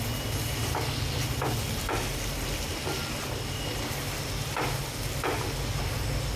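Spatula stirring cauliflower and potato curry in a metal pot, with the curry sizzling steadily. Five sharp knocks of the spatula against the pot come at uneven intervals.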